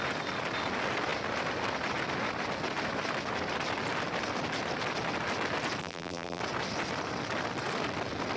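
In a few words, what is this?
wind noise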